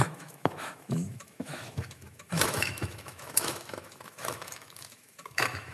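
Someone searching a room by handling and moving small objects: a scattered series of clinks, rattles and knocks.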